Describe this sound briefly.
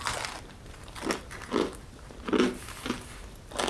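A person biting into and chewing a slice of cheese pizza.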